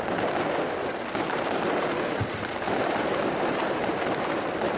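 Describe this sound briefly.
Fireworks display: a continuous dense barrage of shell bursts and crackling, with many sharp pops and no pause.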